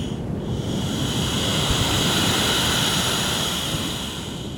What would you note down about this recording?
Entres les gros rochers de la cote.L'eau s’engouffrant sous les rochers fait siffler une petite cavité dans une crevasse.Mer au lointain. The waves coming through rocks create a weird breathing noise.